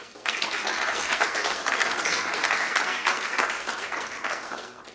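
Audience applauding, starting about half a second in and tailing off near the end.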